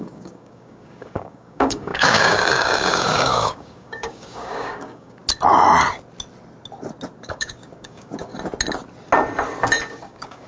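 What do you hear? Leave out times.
Soju being slurped from a crab's top shell.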